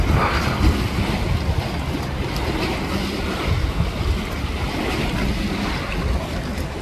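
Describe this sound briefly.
Wind buffeting a phone microphone: an uneven low rumble throughout.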